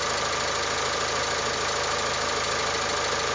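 Land Rover Discovery Sport's 2-litre four-cylinder diesel engine idling steadily with a fast even pulse, running after replacement of the number four injector and its seal, without the chuffing of a leaking injector seal.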